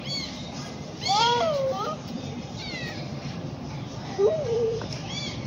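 A small kitten mewing several times in thin, high, rising-and-falling calls, the loudest about a second in.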